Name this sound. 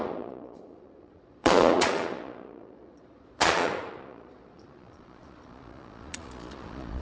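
pistol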